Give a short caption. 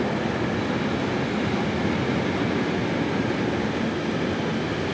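Class 66 diesel-electric locomotive's EMD two-stroke V12 working under load up a gradient.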